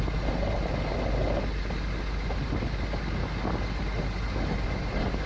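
Steady wind noise buffeting the camera microphone, a loud low rumble with no clear calls standing out.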